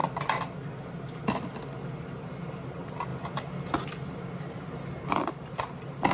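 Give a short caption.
Plastic chopsticks tapping and scraping inside a plastic salad container, making about nine scattered sharp clicks.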